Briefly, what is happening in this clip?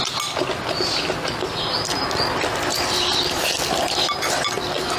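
Close-miked eating: chewing on a green chili pepper and a braised chicken foot, with wooden chopsticks clicking and scraping against a ceramic bowl in many irregular sharp clicks.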